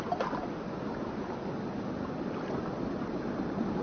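Steady low wash of sea water, like surf on a beach.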